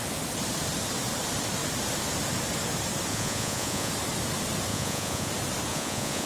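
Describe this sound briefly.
A karst spring river in flood: swollen white water rushing down rocky cascades in a steady, even rush.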